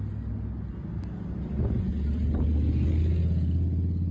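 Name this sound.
mechanical hum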